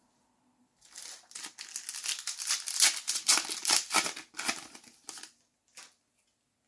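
A Panini FIFA 365 Adrenalyn XL foil card pack torn open and crinkled by hand, a dense crackling that starts about a second in and runs until nearly five and a half seconds in, followed by one short click.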